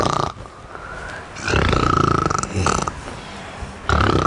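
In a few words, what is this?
snoring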